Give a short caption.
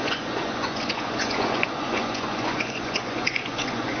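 A young child chewing and biting food close up, quiet small wet clicks and crackles of the mouth.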